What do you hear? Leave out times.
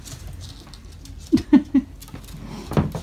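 A ferret dooking.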